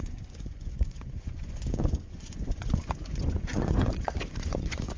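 Mountain bike clattering and rattling over loose rock on a steep trail: the tyres knock and crunch on stones and the bike rattles with each hit, over a low wind rumble on the camera's microphone.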